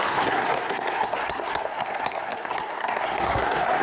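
Audience applauding after a choir performance, with one pair of hands clapping close by at a steady four or so claps a second.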